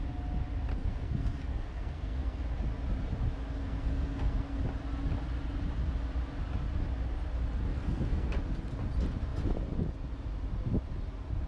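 Steady low rumble of a sightseeing tourist tram in motion, heard from on board, with wind on the microphone and a few light knocks.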